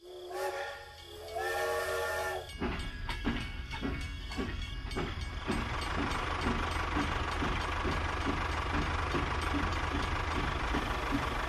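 Steam locomotive whistle blowing twice, then the steady, rhythmic chuffing of a steam train running, about two to three beats a second over a low rumble.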